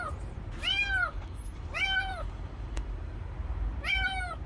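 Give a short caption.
Kitten meowing.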